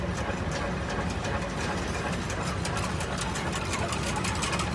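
Automatic chain link fence machine running: a steady motor hum under a fast, continuous clatter of clicks from the wire-forming mechanism, somewhat denser in the second half.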